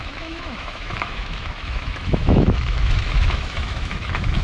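Wind buffeting the microphone of a camera riding on a moving bicycle, with a crackly hiss of tyres rolling on the paved trail. The low rumble of the wind grows stronger about two seconds in.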